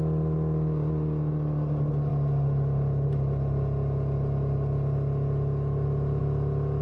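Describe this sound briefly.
Motorcycle engine on the move.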